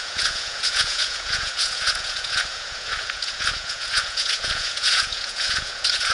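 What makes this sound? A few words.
footsteps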